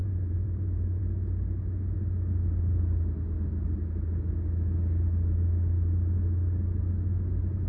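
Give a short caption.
Car driving on a city road, heard from inside the cabin: a steady low drone of engine and tyre noise.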